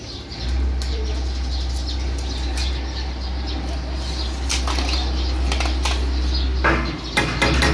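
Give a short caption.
Metal clinking and knocking.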